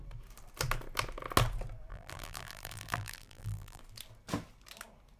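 Hands opening a trading-card box and its foil pack: a run of sharp crinkles and crackles of wrapper and cardboard, the loudest about one and a half seconds in.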